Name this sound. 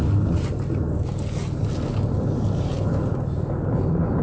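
car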